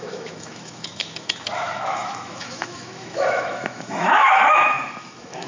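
Dogs barking: a couple of shorter barks, then a louder, longer bark about four seconds in that rises in pitch at its start. Light scattered clicks can be heard between them.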